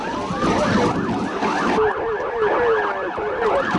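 Police sirens in a fast yelp, pitch rising and falling several times a second. A second, lower siren sweeps more slowly in the second half.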